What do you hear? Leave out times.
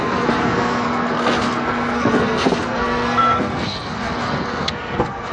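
Steel heavyweight passenger coaches rolling slowly past, their wheels and trucks giving irregular clunks and clicks over the rail joints.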